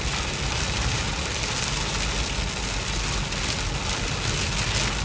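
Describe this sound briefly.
Heavy rain pelting a moving car's windshield and roof, heard from inside the cabin over the tyre and road noise.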